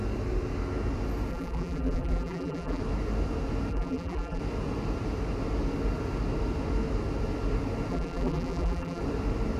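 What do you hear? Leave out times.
Steady in-flight cruise noise inside an Airbus A220-300: a low, even rush of airflow and engine noise from its Pratt & Whitney PW1500G geared turbofans.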